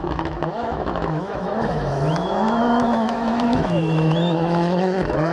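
Rally car's turbocharged four-cylinder engine revving hard through the gears, its pitch climbing and dropping sharply at shifts about four and five seconds in, with a rattle of sharp pops near the start.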